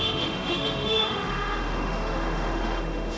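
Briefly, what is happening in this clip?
Steady outdoor background noise.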